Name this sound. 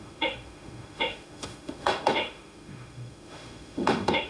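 patient monitor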